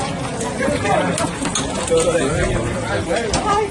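Indistinct voices of people talking in the background, with a few sharp clicks or knocks in the middle.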